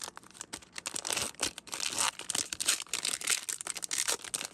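A hockey card pack's plastic-foil wrapper being torn open and peeled apart by hand, a dense run of crinkling and tearing crackle.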